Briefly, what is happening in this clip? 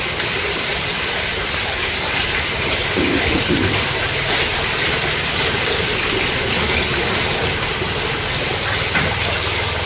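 A steady, rain-like hiss of water, with a few faint clicks.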